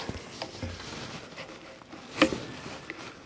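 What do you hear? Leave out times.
Irregular clicks, knocks and rattles of an LED beacon bracket being handled and fitted onto a tractor cab's mirror arm.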